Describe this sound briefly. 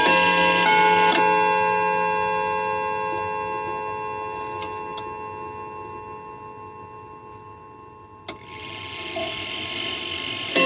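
Cathedral chime clock's hammers striking its steel chime rods, a run of ringing notes in a tune.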